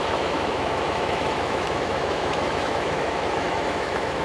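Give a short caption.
Small cabin motorboat cruising past: a steady rush of water from its bow wave and wake over a low, even engine drone.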